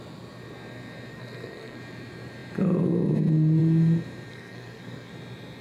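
A person humming one low, steady note for about a second and a half, midway through; otherwise quiet room tone.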